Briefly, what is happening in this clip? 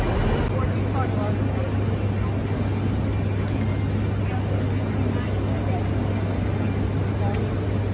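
Railway station ambience under a large trainshed.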